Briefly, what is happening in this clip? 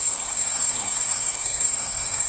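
Electric multirotor's motors and propellers whining steadily as it hovers in altitude hold, a high drone whose pitch wavers slightly as the throttle is trimmed.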